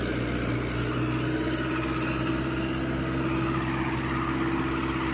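Mahindra Yuvo four-wheel-drive tractor's diesel engine running steadily under load as it pulls a loaded paddy trolley through mud.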